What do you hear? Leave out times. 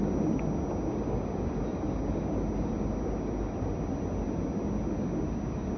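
Cleveland RTA Green Line light-rail car heard from inside.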